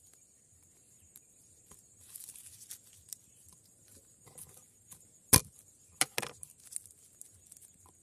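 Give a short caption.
Broad kitchen knife chopping vegetables on a wooden cutting board: a few single cuts and one sharp knock.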